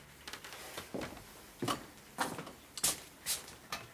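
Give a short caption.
Footsteps and small knocks on a hard floor, irregular.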